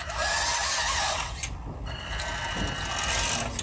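WPL B-1 1/16-scale RC crawler truck's electric motor and gearbox whirring as it drives and turns on block paving, louder for the first second and a half and then easing off.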